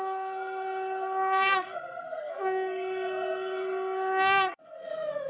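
Conch shell (shankha) blown in two long, steady blasts. Each ends with a brief upward lift in pitch, with a short break for breath about one and a half seconds in, and the second blast stops about four and a half seconds in.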